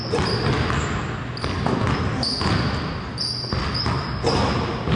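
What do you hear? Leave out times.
Basketballs bouncing on a hardwood gym floor during shooting drills, with many short, sharp thuds and repeated brief high-pitched sneaker squeaks.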